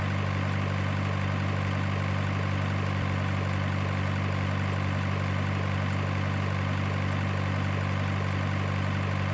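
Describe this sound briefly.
Steady low drone of a truck engine.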